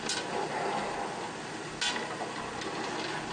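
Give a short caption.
Popcorn popping in an electric popcorn popper under a clear plastic dome.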